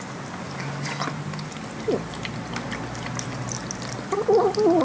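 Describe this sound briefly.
Tonkinese kitten eating from a bowl, with small wet clicks of chewing and licking.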